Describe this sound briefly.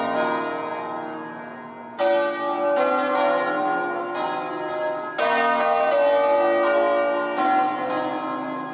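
Full swinging peal of a ring of five hand-rung church bells tuned in B-flat, cast by Felice Bizzozero in 1859, the bells swinging full circle on their wheels.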